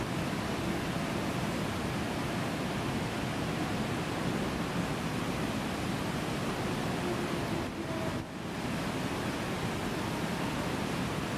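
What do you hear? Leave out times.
River water rushing and churning through white-water rapids.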